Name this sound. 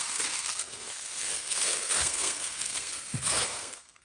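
tissue paper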